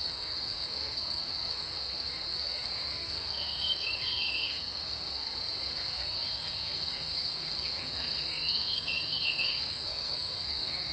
Zhonggua Rd., 桃米里, Puli Township, Taiwan - Cicada and Bird sounds
Cicada sounds, Bird calls, Frog chirping, Early morning
Zoom H2n MS+XY